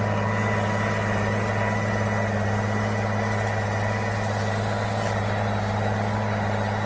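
SAME Titan 145 tractor's diesel engine running at a steady, even drone, with a thin steady whine above it.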